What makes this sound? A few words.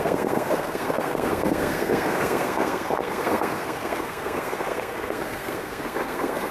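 bicycle tyres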